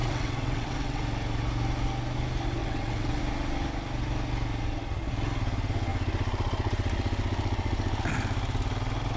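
Royal Enfield Himalayan's single-cylinder engine running steadily while riding, its firing pulses heard as a continuous low thrum. A short, higher sound cuts in briefly about eight and a half seconds in.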